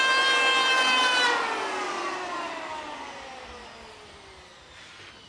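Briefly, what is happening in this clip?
Electric hand planer running with a high, steady whine.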